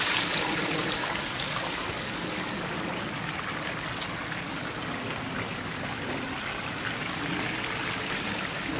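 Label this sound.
waterfall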